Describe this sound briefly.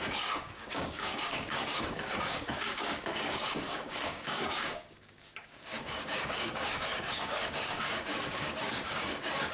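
Bench plane shaving the face of a wooden board in quick, repeated scraping strokes.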